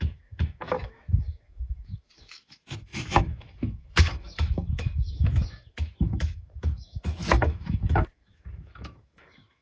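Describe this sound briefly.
A rooster crowing.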